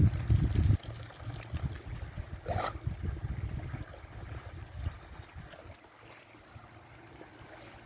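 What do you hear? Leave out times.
Water trickling steadily over rocks from a drainage grate.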